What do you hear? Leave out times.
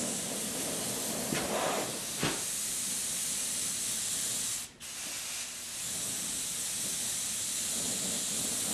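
Airbrush spraying paint with a steady hiss of air, broken off briefly a few times as the trigger is let go.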